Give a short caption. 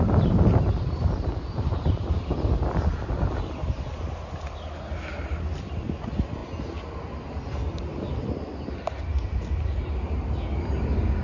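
Outdoor street ambience.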